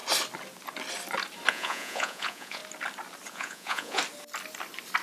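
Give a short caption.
Close-miked chewing of a mouthful of food: a steady run of irregular wet clicks and smacks.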